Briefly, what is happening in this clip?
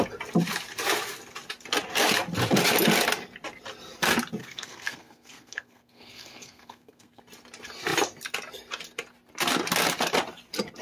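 Metal hand tools and fittings clinking and rattling as they are picked up and handled, in several short bursts of clatter.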